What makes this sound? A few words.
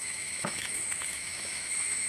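insects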